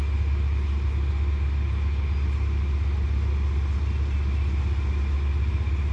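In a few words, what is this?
diesel locomotive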